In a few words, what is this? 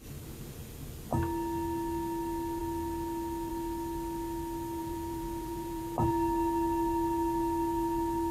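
meditation bell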